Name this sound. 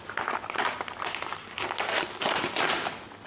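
wrapping paper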